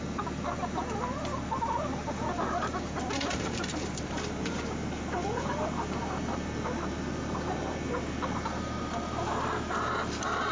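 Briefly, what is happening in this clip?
A mixed backyard flock of chickens clucking softly.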